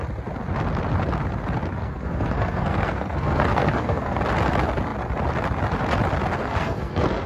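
Wind buffeting the microphone at the open window of a moving car, a loud unsteady rush with a heavy low rumble of air and road noise. It cuts off suddenly near the end.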